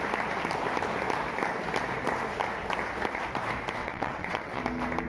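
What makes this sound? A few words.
audience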